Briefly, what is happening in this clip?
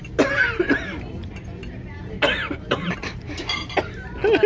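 People at a dining table: short snatches of voices and a few light clinks over low background noise.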